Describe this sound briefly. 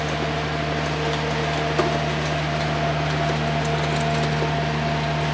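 A construction-site machine running with a steady mechanical hum, made up of several held tones. It is the unattended machine that switches itself on by itself at night, the noise the residents complain of.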